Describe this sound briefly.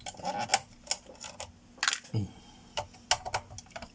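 Small screwdriver turning tiny screws out of a GeForce GTX 280 graphics card's cover.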